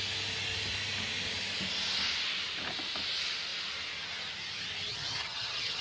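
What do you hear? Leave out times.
Numatic Henry XL (NVR370-11) tub vacuum cleaner running, its suction hissing through the hose and nozzle as the nozzle is worked over carpet and skirting board.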